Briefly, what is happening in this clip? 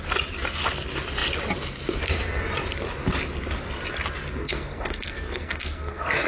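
Close-miked chewing and wet mouth sounds of someone eating rice and curry by hand, with many scattered sharp clicks and small smacks.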